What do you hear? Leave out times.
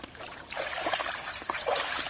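Water sloshing in an iron wok as a whole snake in it is stirred with a wooden spatula, with scattered sharp knocks and clicks.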